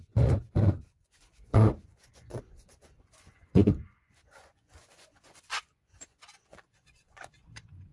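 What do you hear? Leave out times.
A large ceramic floor tile being bedded into thin-set mortar.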